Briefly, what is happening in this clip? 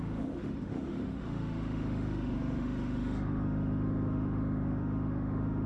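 KTM 525 single-cylinder four-stroke engine running just after starting, its revs rising from about 1,400 rpm to over 3,000 rpm and held there. The owner calls it a bit lumpy since its rebuild.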